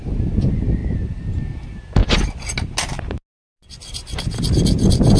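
Hand file rasping in quick strokes against metal, starting about four seconds in, after a few sharp metallic clinks from tools being handled.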